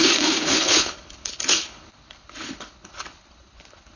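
Cardboard book mailer being torn open by hand: a loud tearing for about the first second, a sharp snap a little later, then a few faint rustles of cardboard.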